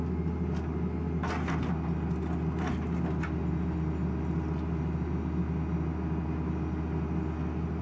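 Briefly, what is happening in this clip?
Valtra 8050 forestry tractor's SISU 620DS 6.6-litre six-cylinder diesel running steadily at constant revs while the trailer crane loads logs.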